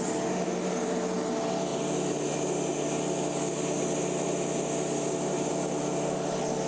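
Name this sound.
industrial vacuum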